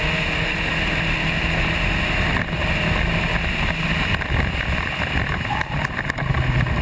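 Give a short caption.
Spec Racer Ford race car's engine running hard at track speed. Its pitch climbs steadily several times as the car accelerates down the straights.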